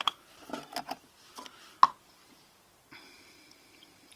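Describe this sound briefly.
Clicks and knocks from handling a plastic bottle and a small plastic tub.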